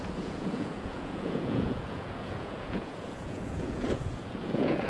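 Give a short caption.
Wind rushing over an action camera's microphone while a snowboard slides down a groomed run, the board's edges scraping on the snow in swelling waves.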